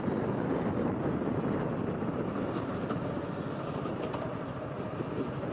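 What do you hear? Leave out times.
Wind rushing over a motorcycle-mounted microphone, with a Yamaha R15 V4's single-cylinder engine running underneath, as the bike slows from about 80 km/h toward a crawl.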